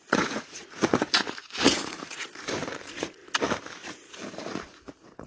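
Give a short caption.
Footsteps on crusty snow, ice and rock.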